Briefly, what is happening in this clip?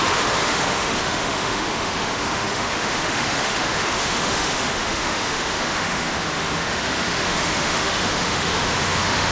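Surf washing in and breaking on a sandy beach: a steady rushing hiss that swells and eases a little, with wind rumbling on the microphone.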